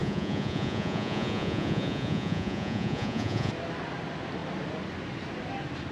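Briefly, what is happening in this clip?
Steady, loud noise of busy street traffic with indistinct voices in the background.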